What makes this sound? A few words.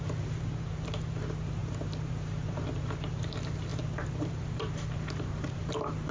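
slime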